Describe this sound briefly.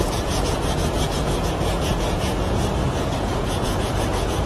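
A pen scribbling on the paper of a coloring book in quick back-and-forth strokes, colouring in an area.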